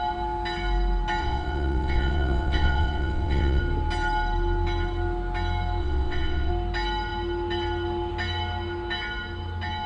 roder, church, bells
The sound of the noon church bells recorded from across the street on a windy late summer day. Some cars passing by on the stoney road.
Roder, Kirche, Glocken
Das Geräusch von der Mittagsglocke der Kirche, aufgenommen von der Straße gegenüber an einem windigen, spätsommerlichen Tag. Einige Autos fahren auf der steinigen Straße vorbei.
Roder, église, cloches
Le son du carillon de midi à l’église enregistré depuis l’autre côté de la rue, un jour venteux à la fin de l’été Dans le fond, on entend des voitures roulant sur la route en pierre.
Luxembourg, 17 September